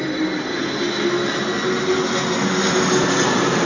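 Jet airliner on final approach, gear down, flying low past: a steady rush of engine noise with a faint high whine, growing slightly louder.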